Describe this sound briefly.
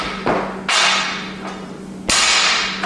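Loaded barbell with iron plates being set down on a wooden lifting platform between deadlift reps.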